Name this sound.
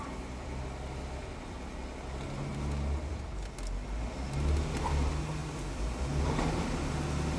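Jeep engine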